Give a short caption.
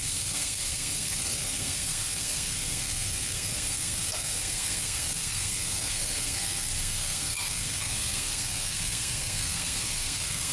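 Cauliflower stir-frying in a hot nonstick pan with a little cornstarch slurry just added: a steady sizzle as it is stirred.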